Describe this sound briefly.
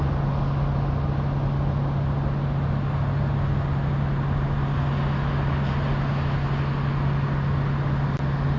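City street ambience: a steady low hum over constant traffic-like noise.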